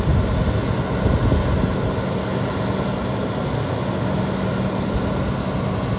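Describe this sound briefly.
Diesel engine of an International 7400 truck running steadily with a constant hum, driving the hydraulics of an Elliott G85R sign crane as its boom telescopes upward.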